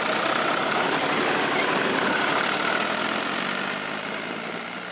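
Fiat 480 tractor's diesel engine running steadily while the tractor drives along, heard from on board, growing quieter near the end.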